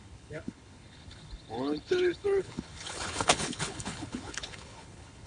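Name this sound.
people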